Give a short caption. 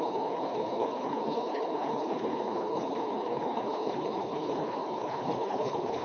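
Doha Metro train running, heard from inside the passenger car: a steady rumble of wheels and drive that grows slightly louder, with faint ticks and a thin high whine over it.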